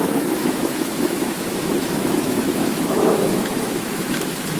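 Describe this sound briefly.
Thunderstorm recording: rumbling thunder over steady rain.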